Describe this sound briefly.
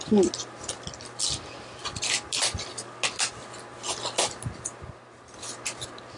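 Cardboard and plastic toy packaging being handled and pulled apart: irregular crinkling, rustling and sharp clicks and taps.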